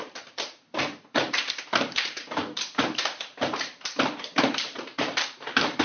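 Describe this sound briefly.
A group of girls step dancing.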